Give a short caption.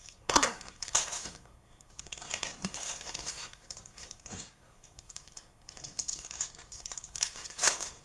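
Plastic cellophane wrappers of Prizm football card cello packs crinkling as they are handled and torn open.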